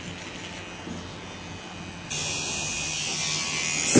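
Rotary pen tattoo machine running with a steady buzz while shading skin; about two seconds in, the buzz steps up louder and brighter.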